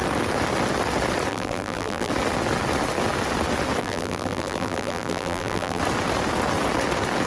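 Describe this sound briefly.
Heavy rain pouring steadily onto open water and drumming on the fabric umbrella overhead, a dense, even hiss that neither builds nor eases.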